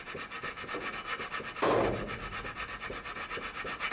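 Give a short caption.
High speed steel lathe tool bit being rubbed back and forth by hand on a small diamond hone in quick, even strokes, touching up the edge to take out the grinding-wheel pattern.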